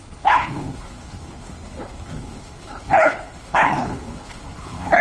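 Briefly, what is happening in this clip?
Fila Brasileiro dog barking repeatedly.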